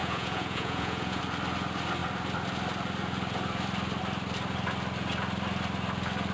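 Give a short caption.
Small engine-driven compost shredder running steadily while green leaves are fed in and chopped.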